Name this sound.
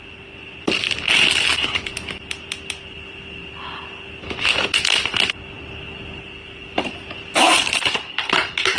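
plastic wrap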